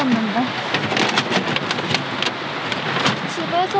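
Metal wood-stove chimney pipe sections knocking and scraping against each other as they are fitted together, with a quick run of sharp clicks in the middle, over the steady rush of a mountain stream.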